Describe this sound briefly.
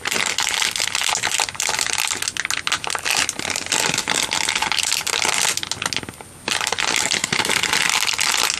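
Crinkling of a cardamom spice packet's wrapping as fingers squeeze and rub it, in dense crackly stretches with short pauses.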